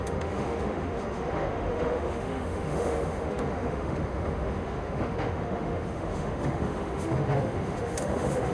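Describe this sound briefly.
Running noise of a JR E233-series electric commuter train heard from inside, behind the driver's cab: a steady rumble of wheels on the track.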